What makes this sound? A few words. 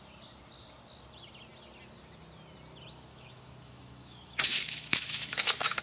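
rifle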